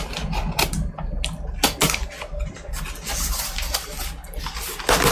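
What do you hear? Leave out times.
Cardboard record mailer being handled.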